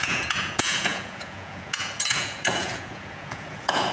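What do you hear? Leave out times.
Two steel spatulas rapidly chopping and scraping ice cream and toppings on a frozen metal cold plate, a fast clatter of metal striking metal that stops briefly a few times.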